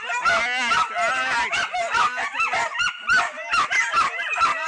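Several hunting dogs barking and yelping without a break, their high-pitched calls overlapping, with a fast wavering yelp about a second in.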